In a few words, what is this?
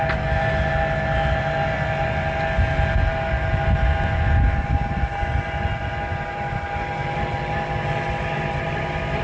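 truck cap motor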